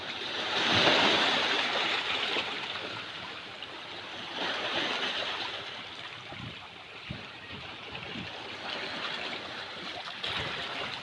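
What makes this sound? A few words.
waves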